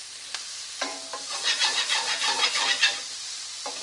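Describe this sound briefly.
Chopped onion, courgette and garlic sizzling in hot oil in a stainless steel pan. A wooden spoon stirs and scrapes through them.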